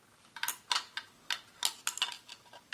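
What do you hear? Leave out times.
Steel screwdriver tip clicking against the stepped plastic slot of a magnetizer/demagnetizer as it is drawn through to demagnetize it.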